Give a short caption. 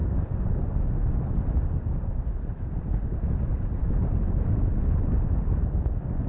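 Wind buffeting the camera microphone: a loud, steady low rumble that rises and falls slightly.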